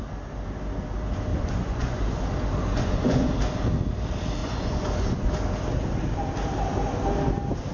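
Electric passenger train running over the rails, a steady low rumble with some wheel and rail clatter and a faint whine.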